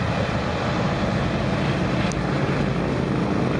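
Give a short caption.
Steady interstate traffic passing: tractor-trailers and motorcycles, a continuous mix of engine and tyre noise with engine pitches slowly rising and falling as vehicles go by.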